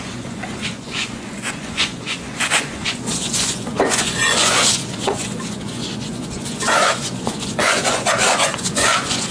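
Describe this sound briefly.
Wooden rolling pin rolling puff-pastry dough studded with butter lumps on a floured wooden board: irregular back-and-forth strokes of rubbing and rolling noise with scattered sharp clicks and knocks.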